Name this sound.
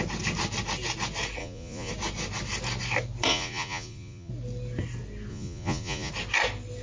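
knife cutting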